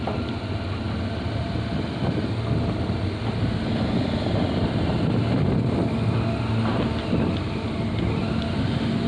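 BMW F650GS motorcycle engine running at low speed, with wind noise on the microphone and a few short knocks.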